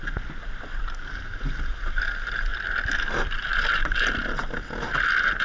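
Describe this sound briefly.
RS100 sailing dinghy under way: water rushing and splashing along the hull, with wind buffeting the microphone.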